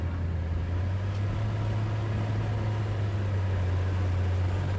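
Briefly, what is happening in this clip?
New Holland T7040 tractor's six-cylinder diesel engine running under steady load while pulling a plough, a steady low drone.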